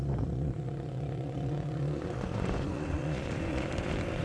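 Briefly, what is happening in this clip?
Small motorcycle engine running steadily on the move.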